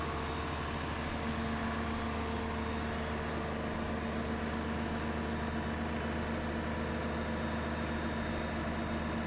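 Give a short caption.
Large truck engine idling steadily, a constant low hum with fixed tones.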